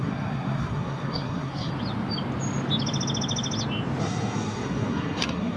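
Outdoor background with a steady low rumble. A small bird gives a few short high chirps, then a rapid trill about three seconds in. A single sharp click comes near the end.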